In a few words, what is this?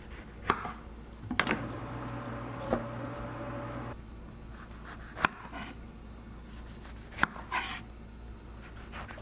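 water tap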